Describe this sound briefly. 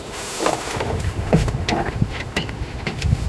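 Footsteps and handling noise.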